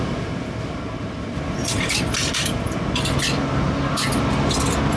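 A scatter of light, sharp clinks and clicks, over the low steady hum of a car idling inside its cabin.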